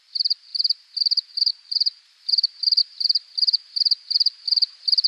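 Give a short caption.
A cricket chirping steadily.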